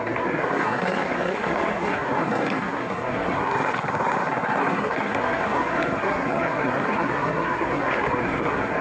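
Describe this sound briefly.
Yamaha WR250R's single-cylinder four-stroke engine running steadily as the bike is ridden slowly over snow, with a few light clicks.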